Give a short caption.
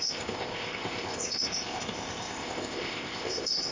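Benchtop drill press running.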